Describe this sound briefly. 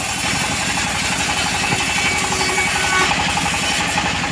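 Homemade bandsaw mill cutting teak planks, its band blade driven by a stationary engine, running steadily with the hiss of the blade through the wood.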